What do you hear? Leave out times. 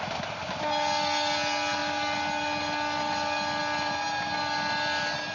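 Metre-gauge YAM-1 electric locomotive and its express train running past.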